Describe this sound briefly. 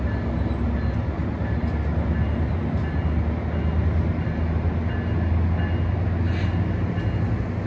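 MARC commuter train's bilevel passenger coaches rolling past as the train departs, a steady low rumble of wheels on rail and running gear.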